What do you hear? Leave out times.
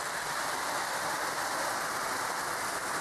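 Several Lionel O-gauge model trains running together on three-rail track, giving a steady, even noise of wheels on rail and running motors.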